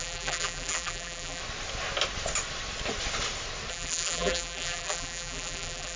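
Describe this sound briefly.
Irregular light clicks and taps of small hand-held objects being handled close to the microphone, a few of them sharper and louder, over a faint hiss.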